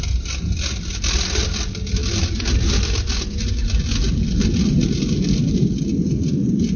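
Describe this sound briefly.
Cabin noise of an Airbus airliner on its landing roll: loud, steady rush of the turbofan engines and the wheels on the runway.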